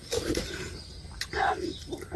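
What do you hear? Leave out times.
Scattered short sips and handling noises of people drinking from small fruit shells.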